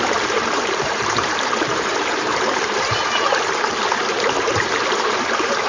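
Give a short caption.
Shallow creek running over rocks and small cascades: a steady, unbroken rush of flowing water.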